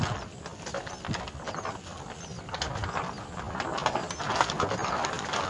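A sparrow shifting and working in its straw nest inside a bamboo tube: irregular quick dry clicks and rustling of the nest material and bamboo.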